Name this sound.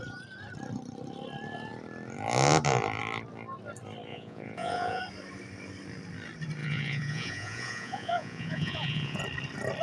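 microlight aircraft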